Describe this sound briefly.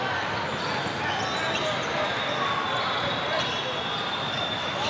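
Basketballs bouncing on a hardwood court and occasional short sneaker squeaks under a steady din of many voices in a large, crowded hall.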